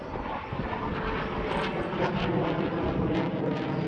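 Jet engines of a formation of F-16 fighter jets at high power, a steady loud rush of jet noise with a few sharp crackles between about two and four seconds in.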